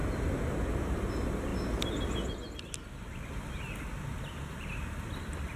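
Outdoor ambience: a steady low rumble that drops away about halfway through, leaving a quieter background with a few faint bird chirps.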